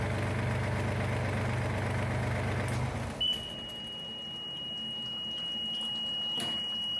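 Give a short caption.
Yanmar D36 diesel outboard idling steadily.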